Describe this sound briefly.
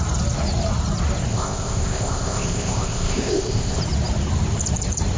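Steady, high-pitched insect drone, with scattered faint bird chirps.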